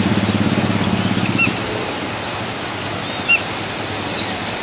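A low, drawn-out animal call that stops about one and a half seconds in, with a few short high bird chirps now and then.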